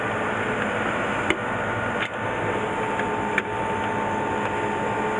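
Three sharp plastic clicks over a couple of seconds as an I/O terminal module is pushed back into its slot on the rail of a control cabinet, over a steady background hum.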